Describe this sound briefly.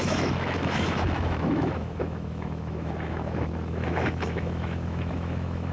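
Motorbike engine running steadily under way, with wind buffeting the microphone.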